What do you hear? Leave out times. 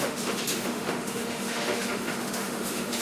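Flathead being filleted by hand on a plastic cutting board: scattered sharp clicks and taps of the knife and the fish against the board, over a steady rush of running water and a low steady hum.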